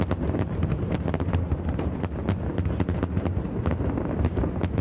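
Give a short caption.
Aerial firework shells bursting in a dense, continuous barrage: many sharp bangs and crackles in quick succession over a deep, steady rumble.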